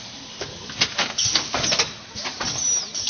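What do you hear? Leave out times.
Automatic canvas stretching machine at work.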